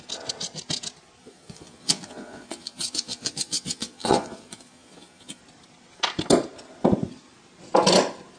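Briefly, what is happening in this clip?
Scattered metallic clicks, clinks and knocks as the steel parts of a DoAll bandsaw's old blade shear are handled and taken apart with hand tools on a wooden workbench.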